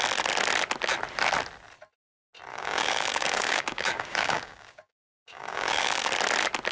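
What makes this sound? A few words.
rope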